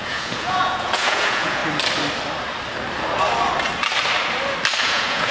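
Live ice hockey play: skates scraping the ice under a few sharp cracks of stick and puck, with brief shouts from players and spectators.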